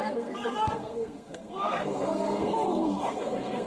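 Several men's voices calling out and chattering over one another, with a couple of brief sharp knocks about a second in.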